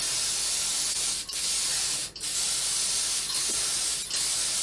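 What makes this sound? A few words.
spray gun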